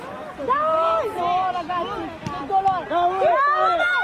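Football spectators shouting, several voices calling out over one another, louder in the last second.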